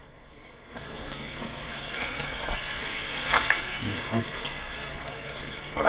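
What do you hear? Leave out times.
Meat and broccoli filling sizzling in a skillet, a steady frying hiss.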